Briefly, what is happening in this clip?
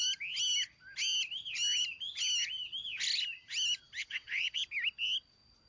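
Chinese hwamei vocalising in rapid runs of sharp, harsh notes mixed with quick whistled glides, in three long bouts with short pauses between them.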